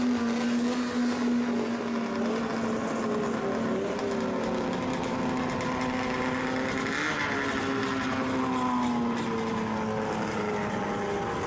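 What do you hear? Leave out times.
Arctic Cat Firecat F7 snowmobile's two-stroke engine at full throttle on a dry-land drag run.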